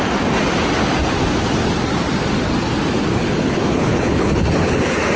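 Shallow surf washing up a flat sandy beach, a steady hiss of breaking waves, with a few brief low rumbles of wind on the microphone.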